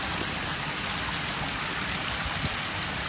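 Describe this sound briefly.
Water splashing steadily into a fish pond, an even rushing hiss that does not let up.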